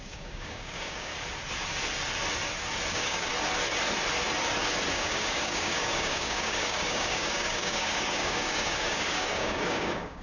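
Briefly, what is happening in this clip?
Shammah Fireworks' White House ground fountain burning, spraying sparks with a steady rushing hiss.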